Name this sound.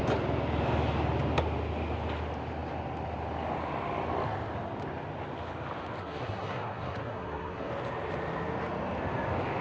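scooter engine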